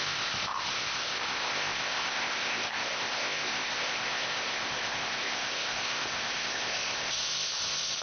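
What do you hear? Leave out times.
Meat sizzling as it fries in a pan on a gas camp stove, a steady hiss that jumps in level a few times, with occasional sharp clicks of tongs against the pan.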